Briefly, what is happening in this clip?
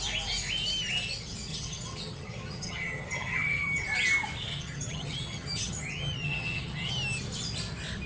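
Sooty-headed bulbul singing: a busy run of short chirps and whistled notes.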